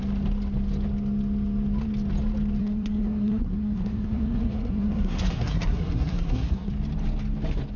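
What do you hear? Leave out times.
Ford Fiesta engine running at a steady pitch inside the cabin while driving a gravel track.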